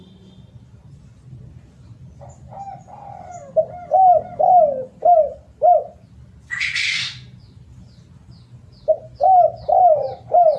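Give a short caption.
Spotted dove (tekukur) cooing.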